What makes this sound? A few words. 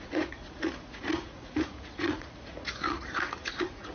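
ice crunching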